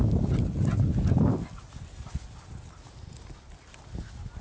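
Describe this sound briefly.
Dogs growling as they play-fight.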